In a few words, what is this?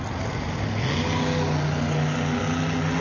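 monster truck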